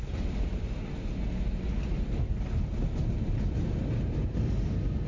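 Airliner on its landing roll, a loud steady low rumble of engines and wheels on the runway heard from inside the passenger cabin.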